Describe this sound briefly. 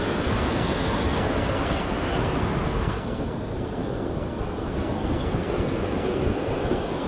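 Surf breaking and washing over a rocky shore, with wind on the microphone.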